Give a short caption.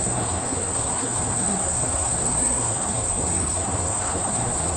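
Night insects trilling.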